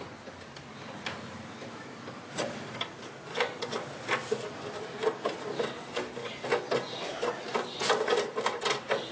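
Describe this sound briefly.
Handling noise from an unplugged INGCO 2350W cut-off saw: irregular clicks, knocks and rattles of metal and plastic parts as the vise screw is cranked, the saw head is raised and lowered, and the blade guard is worked by hand.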